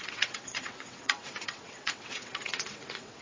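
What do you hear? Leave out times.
Several cats eating together from one shallow dish: a steady patter of small irregular clicks and ticks from chewing and from mouths and paws knocking the dish.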